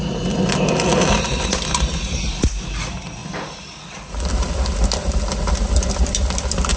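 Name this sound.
firewood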